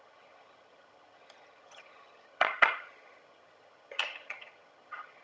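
Kitchen utensils knocking on a hard surface: two sharp knocks about a quarter second apart near the middle, then a few lighter clinks about a second later.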